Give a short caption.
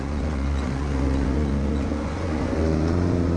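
Side-by-side UTV engine running loud, its pitch rising and falling again and again as the throttle is worked along a dirt trail, heard from on board the open cab.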